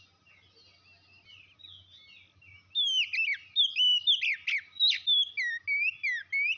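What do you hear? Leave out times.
Oriental magpie-robin (kacer) singing loudly.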